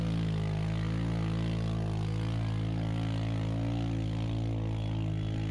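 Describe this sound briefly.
An off-road vehicle's engine held at steady high revs, loud and even with slight wavers, as it pulls under load through a mud pit.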